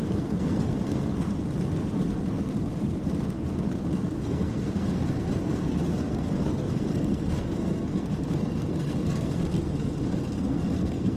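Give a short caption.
Inside the cabin of a Boeing 767-300 on its takeoff roll and liftoff: the jet engines at takeoff thrust and the airframe's rumble, a loud, steady, low noise.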